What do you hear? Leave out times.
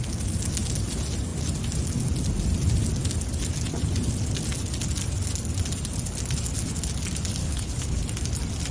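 Heavy rain pouring steadily, a dense hiss of drops on pavement and foliage.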